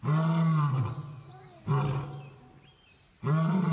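Male lion roaring: three deep calls, the first and last long and the middle one shorter. Small birds chirp faintly in the background.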